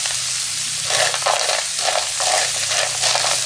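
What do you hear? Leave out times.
Crickets chirping steadily, with a few knocks.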